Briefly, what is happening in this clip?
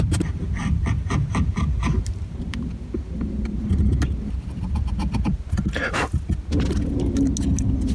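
Small wire brush scrubbing back and forth along a crack in old oak.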